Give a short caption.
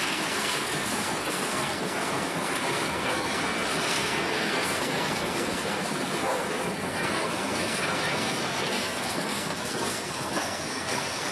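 Freight train cars (tank cars, open hoppers and coil steel cars) rolling past close by: steady clatter of steel wheels over the rail joints, with a thin high wheel squeal at times in the first part.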